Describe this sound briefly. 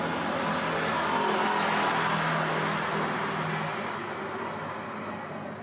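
A vehicle passing by.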